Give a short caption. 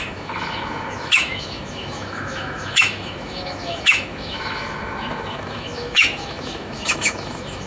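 Middle spotted woodpecker nestling calling from the nest hole, with sharp, short single calls at irregular intervals: about ten in all, one quick pair among them. Faint chirping sits underneath.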